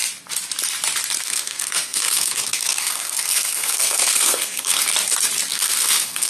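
Thin clear plastic bag crinkling and rustling as a rolled diamond painting canvas is slid into it and handled, with many irregular sharp crackles.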